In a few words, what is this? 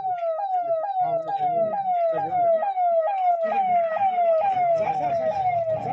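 siren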